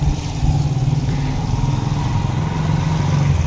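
Small motorcycle engine of a motorcycle-and-sidecar tricycle running steadily with a quick pulsing beat, growing louder as it approaches.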